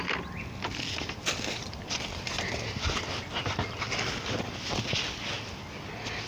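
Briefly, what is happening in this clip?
Hurried footsteps crunching and crackling through dry leaf litter, with rustling from the handheld camera.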